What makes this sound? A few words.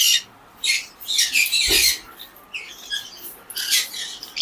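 parrot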